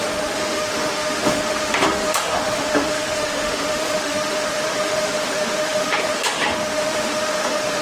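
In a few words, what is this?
torch and metal clanks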